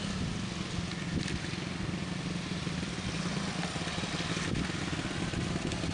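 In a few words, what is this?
dirt bike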